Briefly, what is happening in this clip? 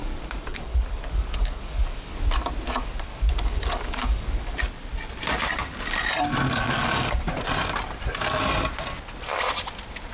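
Small metallic clicks, taps and scrapes of hand tools and brake parts being handled during a motorcycle brake pad change.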